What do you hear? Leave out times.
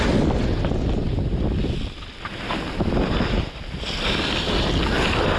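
Wind rushing over the microphone while skiing downhill, with the hiss of skis on snow swelling and easing through the turns.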